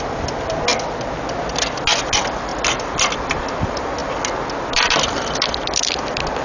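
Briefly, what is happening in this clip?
Small antique French mantel clock with a platform escapement ticking, with scattered sharp knocks.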